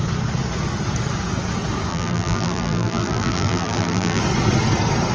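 Steady outdoor background noise: a low rumble with an even hiss over it, growing a little louder near the end.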